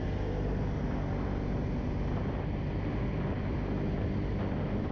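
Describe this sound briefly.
Polaris Sportsman 570 ATV's single-cylinder engine running under way.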